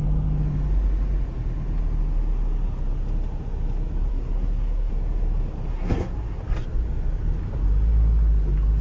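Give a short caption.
Engine of a compact 4x4 SUV running steadily, heard from inside the cabin as it drives on the sand dunes.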